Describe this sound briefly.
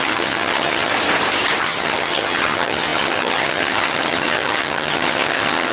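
Steady rain splashing on mossy paving and an old rusty gate: a dense, even hiss full of many individual drop hits.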